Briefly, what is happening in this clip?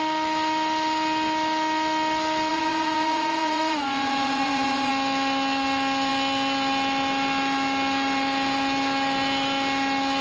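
Electric motor and propeller of a Sky Surfer RC foam plane, heard from its onboard camera.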